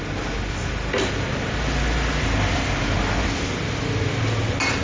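Two sharp knocks of a kitchen utensil against metal cookware, about a second in and again near the end, over a steady low background hum.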